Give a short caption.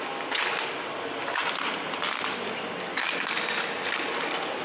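Footsteps crunching over a floor of broken glass, shards cracking and clinking under each step at a walking pace.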